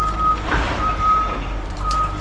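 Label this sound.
back-up alarm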